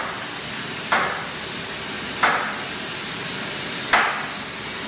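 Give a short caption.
Sledgehammers striking a red-hot steam-locomotive firebox plate, flanging its corner by hand over a former.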